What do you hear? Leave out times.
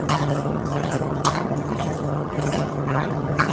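Jindo-mix dog chewing a hand-fed treat: faint, irregular crunching and clicking bites.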